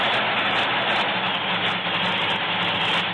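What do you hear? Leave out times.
Top Fuel dragster's supercharged, nitromethane-burning Hemi V8 running during a pit warm-up, loud and steady.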